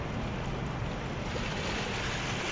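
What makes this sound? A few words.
ocean waves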